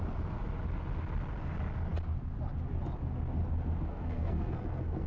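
Car driving, heard from inside the cabin: a steady low engine and road rumble, with a few sharp clicks around the middle.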